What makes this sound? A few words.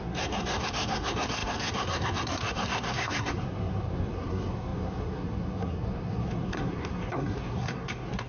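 saw and axe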